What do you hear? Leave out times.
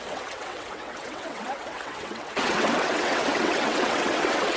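Shallow stream rushing and splashing over stones.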